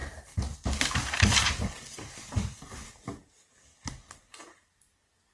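Rustling and bumping noise of someone moving close to the microphone, loudest between a half and one and a half seconds in, followed by a few light clicks before it goes quiet.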